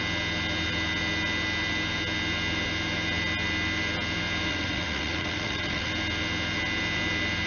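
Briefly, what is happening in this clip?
Steady electrical hum made up of several level tones stacked together, with a faint hiss and no change in level.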